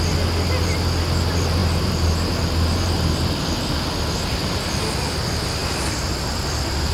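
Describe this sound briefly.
A steady insect chorus, a continuous high trill like crickets, over a low steady hum.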